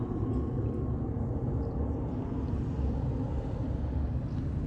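Light propeller aircraft flying overhead, a steady low drone.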